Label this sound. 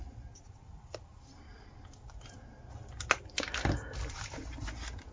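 paper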